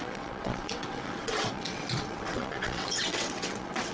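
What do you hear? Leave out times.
Cardboard Bowman baseball-card blaster boxes handled by gloved hands, knocked against each other and set down: about eight irregular sharp taps and knocks.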